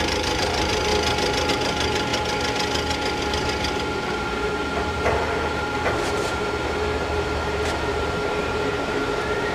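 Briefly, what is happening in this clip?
Rottler F90Y CNC machining center milling an engine block's head gasket deck around a water hole by circular interpolation.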